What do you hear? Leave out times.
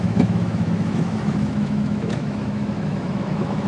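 Vehicle engine running steadily, heard from inside the cab while driving on a wet road, with tyre hiss.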